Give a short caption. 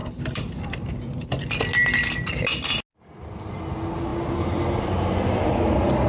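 Steel C-clamp and hand tools clinking and knocking against a tractor PTO shaft's U-joint as it is worked on, with a few louder sharp knocks and a run of ringing metallic clinks.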